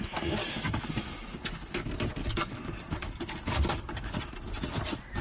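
Plastic rear trim piece of a BMW 1 Series centre console being pushed and wiggled into place, with irregular clicks and knocks, the loudest about three seconds in. Its lugs and spring clips are misaligned, so it won't snap in.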